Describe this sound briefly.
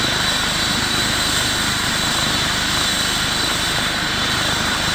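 Aircraft turbine engines running steadily, a constant rushing noise with a high whine over it.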